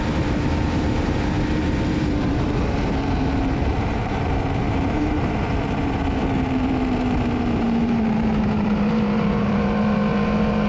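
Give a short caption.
Honda CB500 parallel-twin engine at track speed with wind rush.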